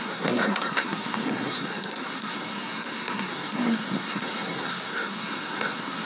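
Computer mouse clicking: a dozen or so short, sharp clicks at irregular intervals over a steady hiss from the recording microphone.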